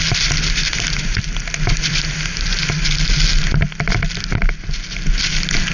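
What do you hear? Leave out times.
Towed sled hissing and scraping over snow, with frequent knocks and jolts over bumps, while a snowmobile engine drones steadily ahead. The rush of noise briefly drops out a few times.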